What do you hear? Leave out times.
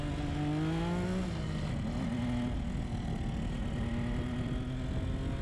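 Kawasaki S3/KH400 air-cooled two-stroke triple through a Zenshin 3-into-1 exhaust, ridden on the road: the engine note climbs as the bike accelerates and drops suddenly at each gear change, several times over, with steadier cruising between.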